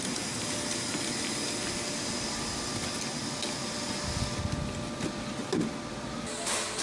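Woodworking machinery running steadily, with scattered clicks and one sharp knock about five and a half seconds in.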